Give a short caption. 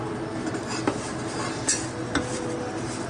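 Metal parts clinking and clattering as a refrigeration condenser fan motor, its mounting bracket and fan blade are handled and taken off.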